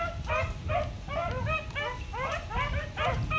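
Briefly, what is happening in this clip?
A pack of hunting hounds barking in chorus, several dogs at once, giving many short overlapping barks in quick succession: the sound of hounds running a trail.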